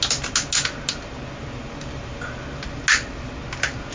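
Crab shell cracking as it is broken apart to get at the meat: a quick run of sharp cracks in the first second, then a single louder crack about three seconds in and a smaller one just before the end.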